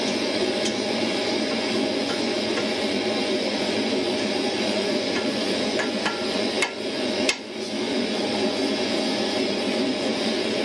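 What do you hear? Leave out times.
Hand hammer striking the rivet at the pivot of a pair of forged blacksmith's tongs on the anvil, peening the rivet over, with a steady loud roar underneath.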